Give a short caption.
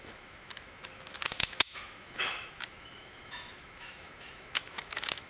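Plastic mechanism of a brick-built Lego AKS-74U model gun clicking and clacking as it is worked by hand and fired: scattered sharp snaps, with several short rattling clusters of clicks.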